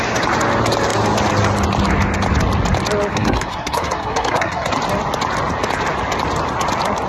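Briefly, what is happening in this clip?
Hoofbeats of an Arabian horse being ridden at speed on sand, a steady run of regular strikes. Wind rushes on the microphone under them.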